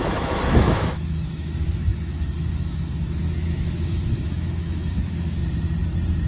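Terra Gator self-propelled slurry applicator: for about the first second it passes close by on the road with a broad rush of tyres and engine, then its diesel engine is heard far off as a low, steady drone.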